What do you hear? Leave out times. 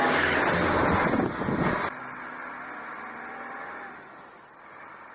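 A 4x4 driving past on a gravel road.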